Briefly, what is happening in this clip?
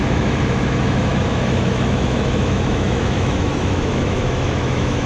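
Compact tractor's diesel engine running steadily under load while its front-mounted snowblower spins and throws snow, a constant drone with a steady low hum.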